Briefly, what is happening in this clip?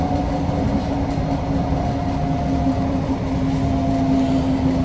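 TriMet MAX light rail train running, heard from inside the car: a steady rumble with a low motor whine that slowly shifts in pitch as the speed changes.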